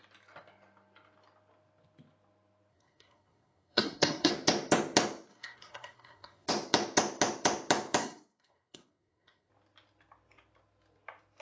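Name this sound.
tapping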